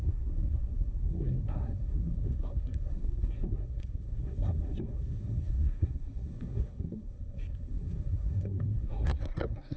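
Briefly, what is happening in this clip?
Wind buffeting the microphone: a loud, steady low rumble, with a few short bursts of voices over it.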